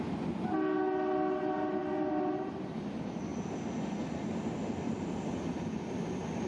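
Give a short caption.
Train running on the rails with a steady dense rumble.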